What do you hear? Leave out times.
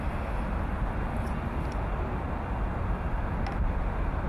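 Steady outdoor background noise, mostly a low rumble.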